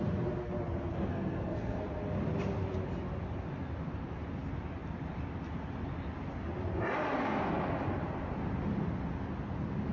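City traffic and road noise heard from a moving taxi: a steady rumble and hiss. About six and a half seconds in comes a sudden loud burst of noise that drops in pitch and fades over about a second, like a vehicle passing close by.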